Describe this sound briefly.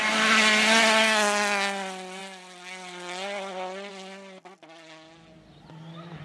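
Rally cars at full throttle on a gravel stage, passing one after the other.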